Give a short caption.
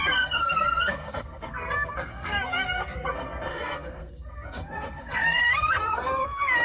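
Newborn Jindo puppies crying with high, wavering squeals, several at once.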